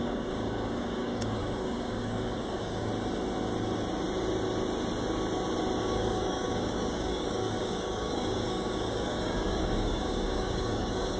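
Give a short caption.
Robotic TIG welding cell running.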